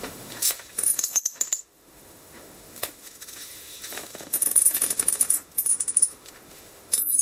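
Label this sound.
electric arc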